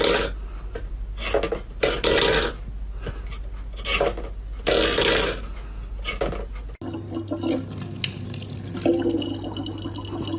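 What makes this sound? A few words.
pet bowl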